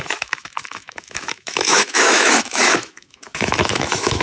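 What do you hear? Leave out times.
Packaging being handled and opened by hand.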